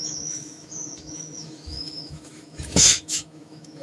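High, thin chirps, like a small bird's, for the first two seconds, then a sharp smack about three seconds in, followed by a smaller one.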